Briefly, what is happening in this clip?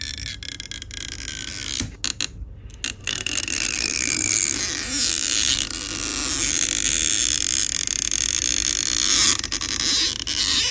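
Stretch-release adhesive strip being pulled out from under an iPhone battery.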